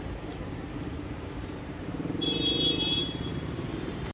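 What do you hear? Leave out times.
Car engines running in street traffic.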